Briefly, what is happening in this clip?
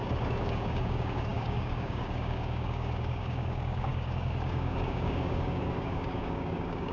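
Volkswagen Beetle's air-cooled flat-four engine running while the car drives, heard from inside the cabin.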